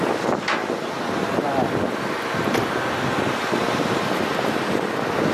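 Hitachi Zaxis 200 excavators' diesel engines running steadily as they dig and load dump trucks, with wind buffeting the microphone. A couple of sharp knocks, about one second and two and a half seconds in.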